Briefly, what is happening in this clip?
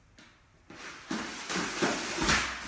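Plastic laundry basket pushed off the top step by a cat and tumbling down a wooden staircase: a short scrape.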